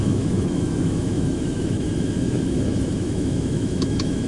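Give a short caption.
Steady low vehicle rumble at a roadside traffic stop.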